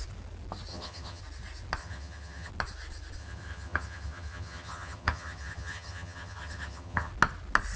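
Chalk writing on a blackboard: scratchy strokes with sharp taps as the chalk strikes the board, three taps in quick succession near the end.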